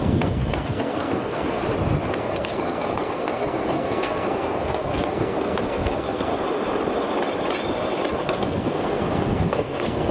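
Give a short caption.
Ffestiniog Railway narrow-gauge steam train passing close.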